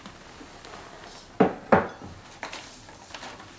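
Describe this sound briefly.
Water poured from a glass pitcher into a glass jar of powdered milk.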